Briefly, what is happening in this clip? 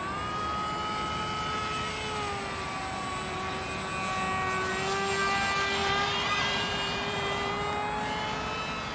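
Electric RC flying wing in flight: its 2204 2200kv brushless motor and 6x3 propeller give a steady high-pitched buzz whose pitch drifts slightly with throttle.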